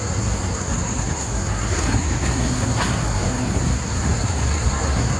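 Insects droning steadily in several high-pitched tones over a low rumble, with two faint clicks about one and a half and two and a half seconds in.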